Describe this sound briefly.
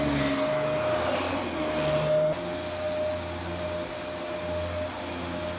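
Dyson DC24 upright ball vacuum cleaner running while being pushed over carpet and rugs: a steady motor whine over rushing airflow noise.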